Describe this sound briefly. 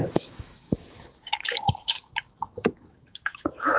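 Gloved hands tearing apart a whole steamed chicken: wet tearing and squelching of skin and meat, mixed with crinkling of thin plastic gloves, in many sharp clicks and short rustling bursts.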